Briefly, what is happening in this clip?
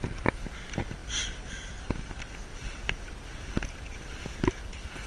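Wind rumbling on the microphone while moving down a snow slope.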